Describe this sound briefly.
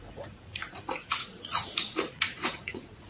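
Close-miked chewing of a mouthful of spiced rice and chicken: soft, irregular mouth clicks.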